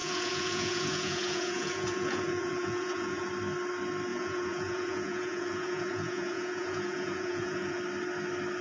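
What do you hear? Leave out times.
Steady whir of a running motor with a constant hum, over the sizzle of flowering chives and black fungus frying in a wok.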